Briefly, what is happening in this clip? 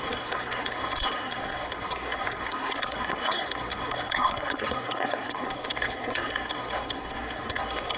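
Antique French alarm clock ticking steadily with a few handling clicks.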